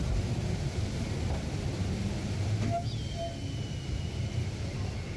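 Open mine-ride train cars rolling along their track with a steady rumble, and a thin high squeal starting about halfway through and lasting under two seconds.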